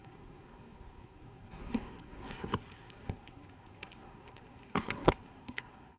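Thick roofing tar, thinned with paint thinner, pouring from a bucket and landing in globs on the steel keel bottom. It makes scattered soft splats and patters, with two louder plops near the end.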